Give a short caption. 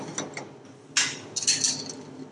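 Pineapple pieces tipped from a stainless steel bowl into a saucepan of sweet and sour sauce.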